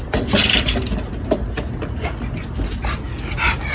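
Dog panting, with one sharp knock about a third of a second in.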